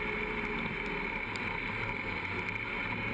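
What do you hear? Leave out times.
Off-road 4x4 buggy's engine running loud and steady, heard from an onboard camera, its pitch drifting slowly up and down with the throttle as it works through mud and up a dirt climb.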